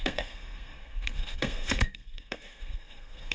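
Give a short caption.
Display fireworks going off.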